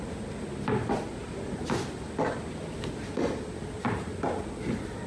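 Mini-tennis rally on a wooden deck: a string of sharp pops from rackets striking a tennis ball and the ball bouncing on the boards, coming every half second to a second, the loudest about three seconds in and near the end.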